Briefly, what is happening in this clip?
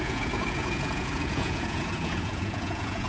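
Class 37 diesel locomotive's English Electric V12 engine working hard as it pulls away, with a whistle slowly rising in pitch.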